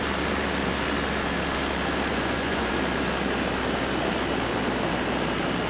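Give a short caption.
Ultralight aircraft engine and propeller running steadily in flight, heard from on board under a heavy rush of wind, with a faint high whine that drifts slightly in pitch.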